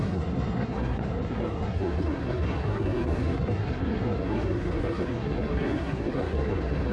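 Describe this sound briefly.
Freight cars rolling past at speed: a steady rumble of steel wheels on rail with clickety-clack over the rail joints, and a steady hum held throughout.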